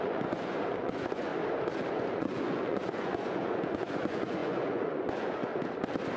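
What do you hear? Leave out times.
Cake fireworks firing a loud, dense, near-continuous barrage of launch shots and aerial bursts.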